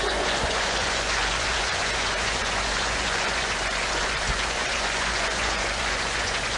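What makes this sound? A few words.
audience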